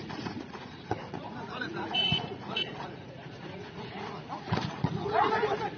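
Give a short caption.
Volleyball rally on an outdoor court: several sharp smacks of hands striking the ball.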